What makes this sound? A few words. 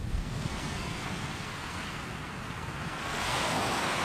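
waves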